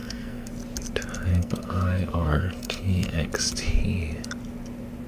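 Computer keyboard typing: scattered key clicks as a command is entered, under quiet mumbled speech and a steady low hum.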